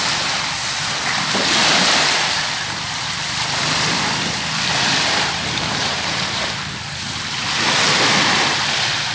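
Small waves washing onto a sandy beach, the surf swelling and fading every few seconds.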